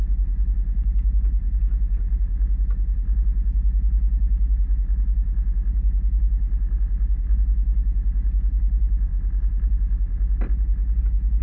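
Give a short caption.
Polaris RZR side-by-side engine idling with a steady low rumble.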